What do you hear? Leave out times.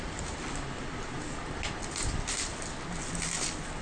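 Clear plastic shrink wrap being torn and peeled off a cardboard smartphone box.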